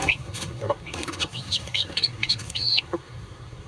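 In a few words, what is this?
chicken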